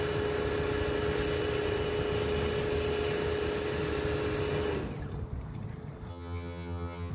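Steady mechanical hum with one constant tone over a hiss, which cuts off suddenly about five seconds in, leaving a low wind rumble on the microphone.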